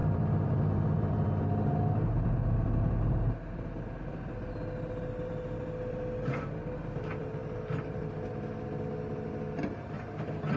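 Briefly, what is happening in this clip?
Hitachi ZX120 crawler excavator's diesel engine running as the boom and arm are worked.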